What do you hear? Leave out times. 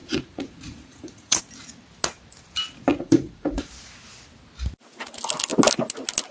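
Scattered sharp clicks, taps and scraping of hands handling the plastic housing, battery and small screws of a Braun Series 5 electric shaver during reassembly.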